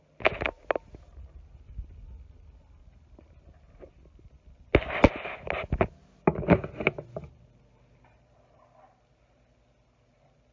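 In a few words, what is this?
cooking pot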